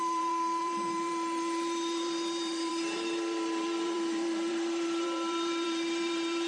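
Fulltek PA-3713 CNC machining center's router spindle running at a steady whine as its bit mills solid wood, with the hiss of the cut and chip spray over it. The sound drops out for an instant right at the start.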